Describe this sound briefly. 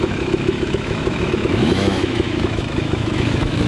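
Off-road trail vehicle's engine revving up and down as it is ridden over rough trail.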